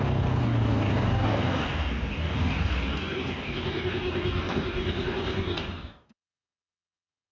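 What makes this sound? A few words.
motor scooter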